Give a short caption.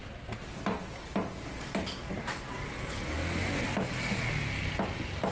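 Meat cleaver chopping beef on a wooden tree-stump block.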